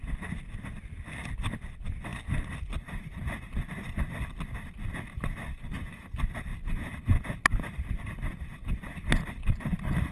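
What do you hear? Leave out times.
Footsteps of a runner going down a dirt-and-gravel trail, an uneven series of crunching footfalls over a low rumble of wind and body movement, heard through a chest-mounted GoPro.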